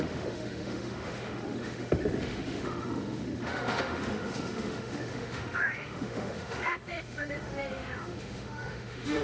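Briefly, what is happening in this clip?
Busy bowling alley din: balls rolling on wooden lanes, with scattered sharp knocks of balls and pins and a steady low hum. People's voices, some high-pitched, carry on throughout.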